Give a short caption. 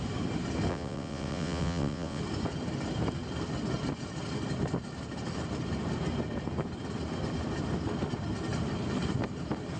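Steam-hauled train cars running along the track, a steady rumble and clatter of wheels on rail, heard aboard an open passenger car.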